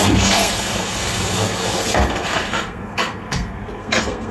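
A window being opened: a knock, then a scraping slide for about three seconds that stops sharply, followed by a few clicks and knocks.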